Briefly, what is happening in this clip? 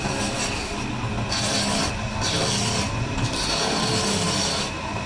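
Hand-held turning chisel cutting a spinning wooden blank on a wood lathe: a loud, steady rasping hiss as the tool peels off shavings. It breaks off for a moment several times as the tool is lifted from the wood.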